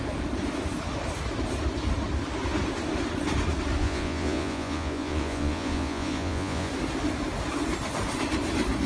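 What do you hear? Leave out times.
Freight train of autorack cars rolling past across a trestle bridge: a steady rumble of steel wheels on rail with many irregular clicks.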